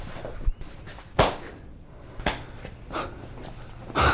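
Two men hugging: breathing and clothing rustle, with a few short, sudden noisy sounds, the loudest near the end.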